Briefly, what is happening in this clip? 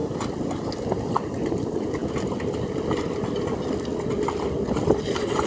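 Harbour ambience: a steady low rumble with a few light knocks and clicks scattered through it.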